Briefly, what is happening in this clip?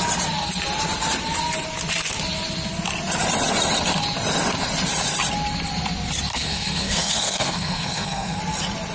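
Electric motor and gearbox of an MN99S scale RC crawler whining, the pitch rising and falling with the throttle as the truck drives through shallow muddy water, with scattered sharp clicks and knocks.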